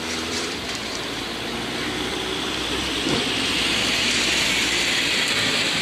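Road traffic noise from vehicles waiting at the crossing: a low steady hum with a broad hiss that swells from about two and a half seconds in and peaks near the end.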